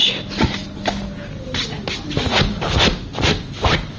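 Hands opening a green canister and handling its packaging: a string of short rustles and taps about every half second, with a faint falling squeak about one and a half seconds in.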